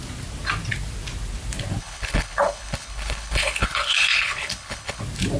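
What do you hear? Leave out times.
Clear glitter slime being poked and pressed by fingers in a bowl, giving faint irregular sticky pops and crackles.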